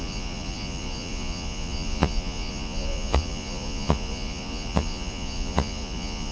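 Steady chorus of crickets chirping at night, with a pulsing high trill. Over it come slow footsteps, about one step a second, from a man walking on a hard floor.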